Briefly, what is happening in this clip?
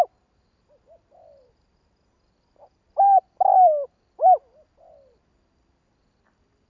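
Spotted dove cooing.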